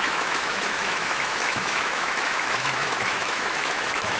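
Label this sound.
audience applause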